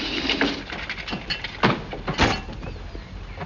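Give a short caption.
Footsteps and a few scattered knocks and clicks.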